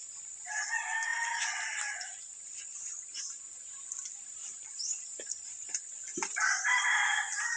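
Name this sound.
rooster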